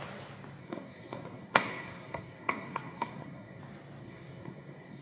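Metal potato masher working boiled potatoes in a bowl, knocking and clicking against the bowl: several sharp knocks in the first three seconds, the loudest about two seconds in, then only soft mashing.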